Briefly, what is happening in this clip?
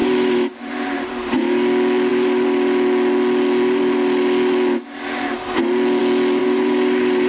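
Union Pacific Big Boy No. 4014's steam chime whistle sounding a chord of several steady notes: one short blast.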